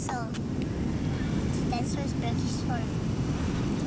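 Hard plastic dinosaur toys clicking and clattering against one another as a hand rummages through them in a plastic storage box. A steady low rumble runs underneath.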